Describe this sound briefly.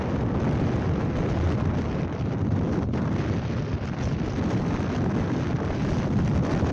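Strong wind buffeting the camera microphone.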